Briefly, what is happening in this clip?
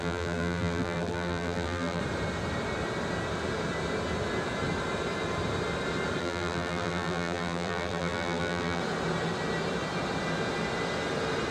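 BLS Cargo Siemens Vectron electric locomotive pulling away slowly.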